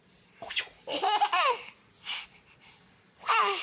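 Baby laughing in short bursts of high, falling squeals: a loud burst about a second in, a faint one after it, and another loud burst near the end.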